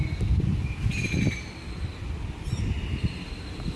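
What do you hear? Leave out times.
Aerosol spray-paint can hissing in quick, evenly repeated short bursts as thin coats go onto a plastic side skirt.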